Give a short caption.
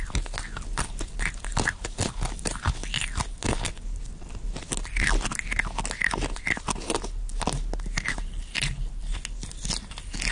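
A clear plastic spatula stirring and scooping gritty lip scrub in a small jar: a dense run of small crackles and scrapes.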